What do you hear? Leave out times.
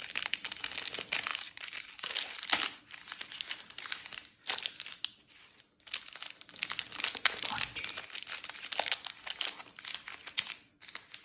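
Plastic and foil candy wrappers crinkling as packaged chocolate bars and sweets are picked up, handled and set down. The crinkling comes in bursts with short pauses between them.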